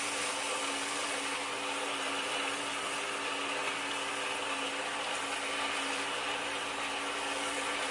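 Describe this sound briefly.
Tap water running steadily onto a pot of wet silica-sand potting mix and splashing into a plastic tub, rinsing the medium. A steady hum sits beneath the splashing.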